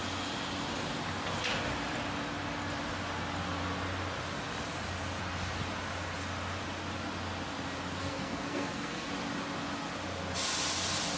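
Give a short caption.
Diesel engines of a Cat and a Volvo tracked excavator working, a steady low drone.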